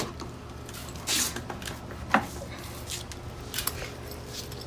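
A pocket knife cutting off twisted rush cord at a chair rail, with rustling of the rush and a few sharp clicks; one click, a little past two seconds in, is the loudest.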